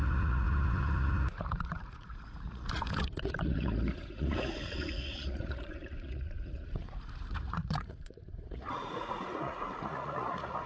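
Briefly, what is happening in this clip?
Scuba diver's breathing underwater through a regulator, with repeated bursts of exhaust bubbles gurgling past.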